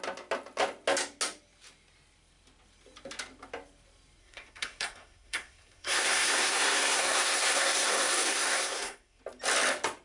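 Cordless drill-driver running steadily for about three seconds past the middle, driving a screw; a run of sharp clicks and knocks comes about half a second in and again near the end.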